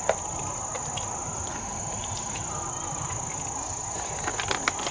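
Insects trilling in one steady high-pitched tone, with a few soft clicks and rustles just after the start and again near the end.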